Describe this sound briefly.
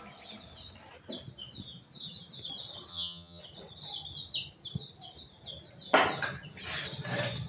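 Small birds chirping.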